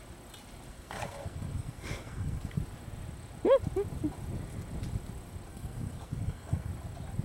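English bulldog puppies scuffling and knocking about on gravel around a metal water bowl. About halfway through one puppy gives a short, sharp yelp, followed quickly by two smaller yips.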